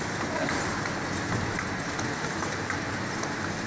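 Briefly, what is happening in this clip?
Automatic bottle labeling machine running: a steady mechanical running noise from the conveyor and label heads.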